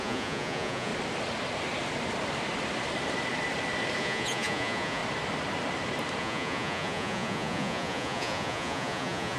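Steady outdoor hiss, with a faint thin high tone held from about a third of the way in and a single sharp click about halfway through.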